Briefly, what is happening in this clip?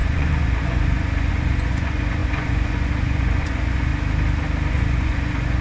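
Radical RXC's engine idling steadily in neutral, a constant low running note with no revving.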